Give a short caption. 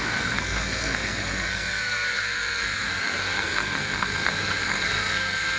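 Electric motors and propellers of a small camera drone, heard through its onboard camera: a steady high whine that wavers slightly in pitch, with a buzzy rattle.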